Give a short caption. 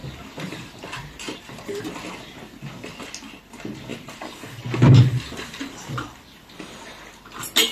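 Metal teaware being handled.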